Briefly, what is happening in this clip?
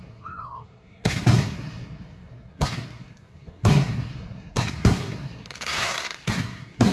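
Firework cake firing its shots in quick succession.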